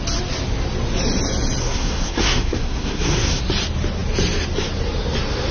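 Pencil scratching on paper as short straight lines are drawn, one separate stroke after another. A single sharp click comes right at the start.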